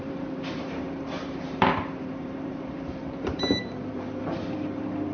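A black spoon stirring tomato purée into fried masala in a granite-coated nonstick pan, knocking against the pan: one sharp knock about one and a half seconds in and a short ringing clink a couple of seconds later, over a steady hum.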